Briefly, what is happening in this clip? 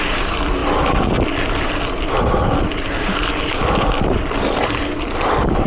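Mountain bike ride heard from a small action camera: wind buffeting the microphone over steady tyre and trail noise.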